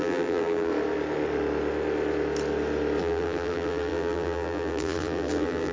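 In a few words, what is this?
cordless vacuum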